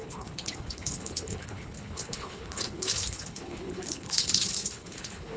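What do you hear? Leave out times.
Water dripping and spattering onto the floor from a wet hand-washed garment being wrung out.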